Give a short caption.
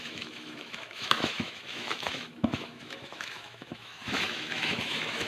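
Black plastic bubble wrap being handled and pulled off a cardboard box, giving irregular crinkling and crackling with many sharp clicks.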